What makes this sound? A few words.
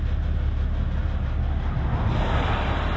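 traffic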